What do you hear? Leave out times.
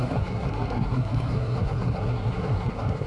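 Jet boat's engine running under way.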